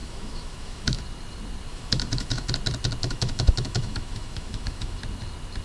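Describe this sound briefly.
Typing on a computer keyboard.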